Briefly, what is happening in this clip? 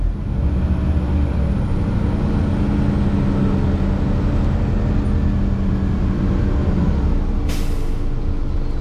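Inside a 2004 Gillig Advantage transit bus under way.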